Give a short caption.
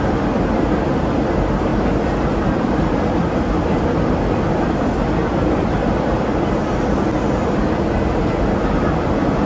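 Steady cabin noise inside a Boeing 777-300ER airliner in flight: an even rumble and rush of engine and airflow that does not change. The aircraft is descending towards landing.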